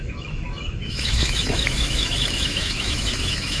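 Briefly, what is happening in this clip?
Riverside outdoor ambience with birds chirping.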